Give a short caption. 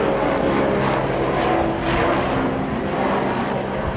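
Airplane flying overhead: a loud, continuous engine drone made of several steady tones that drift slowly in pitch.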